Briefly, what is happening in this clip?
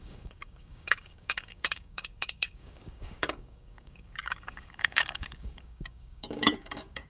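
A metal spoon clinking and tapping against small glass prep bowls.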